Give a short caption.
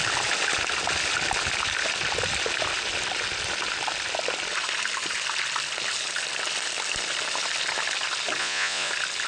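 Whole ostrich leg deep-frying in a large pan of hot oil: steady, loud sizzling and crackling as hot oil is ladled over the meat.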